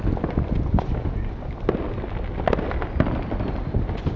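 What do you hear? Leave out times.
Many fireworks and firecrackers going off across the neighbourhood at once: a continuous, dense barrage of pops, crackles and bangs.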